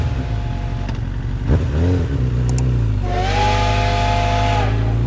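A steam-locomotive whistle with hissing steam, held for about a second and a half in the middle, over a steady low engine drone that rises in pitch near the end.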